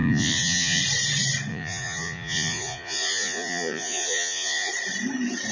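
Sandpaper hissing against a wooden foot spinning on a wood lathe, in repeated strokes of about half a second to a second and a half as the paper is pressed on and eased off, over a steady high whine.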